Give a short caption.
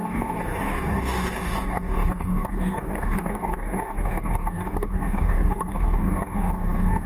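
Land Rover off-road racer's V8 engine running hard over rough ground, revs rising and falling again and again as it accelerates and eases off.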